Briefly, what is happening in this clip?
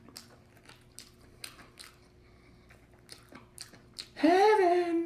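A person eating crispy fried food, with soft chewing and many small crunches and mouth clicks.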